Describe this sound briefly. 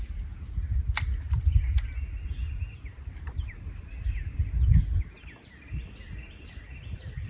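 Uneven low rumble of wind on the microphone, with small birds chirping repeatedly in the background.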